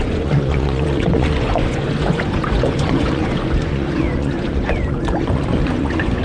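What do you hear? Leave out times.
Kayak paddle strokes splashing in lake water, with small waves lapping, and a scatter of short splashes over a steady wash of water.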